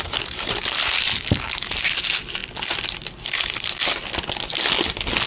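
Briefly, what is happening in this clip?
Foil wrapper of a Panini Prizm football card pack crinkling and tearing as it is ripped open and handled, in irregular crackly bursts.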